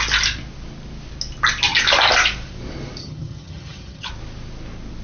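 Two scraping strokes of a metal Bevel safety razor through lathered head hair, each about a second long and about two seconds apart.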